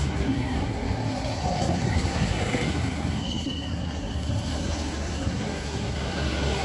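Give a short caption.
CAF-built Euskotren light-rail tram running on street track.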